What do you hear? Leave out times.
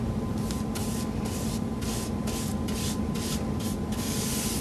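Chip brush stroking chalk paint onto a pressboard tabletop: a run of short, scratchy back-and-forth brush strokes at an uneven pace, over a faint steady hum.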